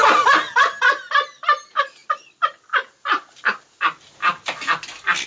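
Two men laughing hard: a loud outburst, then a long run of short, even ha-ha pulses, about four to five a second.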